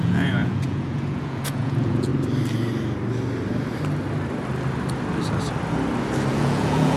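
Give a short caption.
Road traffic on a busy road nearby.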